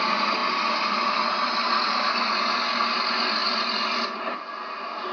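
Motorboat engine running steadily as the boat passes close by, then dropping suddenly in level about four seconds in.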